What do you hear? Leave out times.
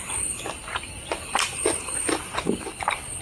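Biting and chewing meat off a beef bone, close to the microphone, with irregular sharp clicks and short bursts of chewing noise.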